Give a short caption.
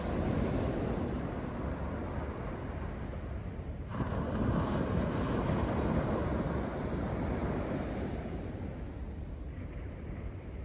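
North Sea surf breaking and washing up the beach, four waves in turn swelling up and fading away.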